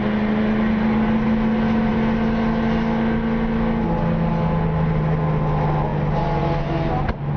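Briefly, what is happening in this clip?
HSV Clubsport V8 engine at racing load, heard from inside the cabin.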